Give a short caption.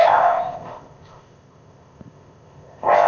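Dog barking in short sharp bursts.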